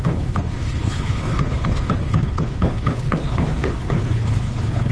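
Cleaver chopping meat on a wooden chopping block, steady rapid chops about three a second.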